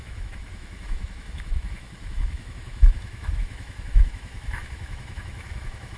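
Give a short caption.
Irregular low thumps and rumble of wind and bumping on a body-worn action camera's microphone, with a few sharp clicks.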